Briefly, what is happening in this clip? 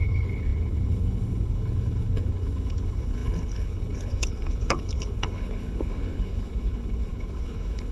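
Fishing tackle being handled.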